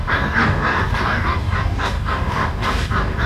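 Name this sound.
poultry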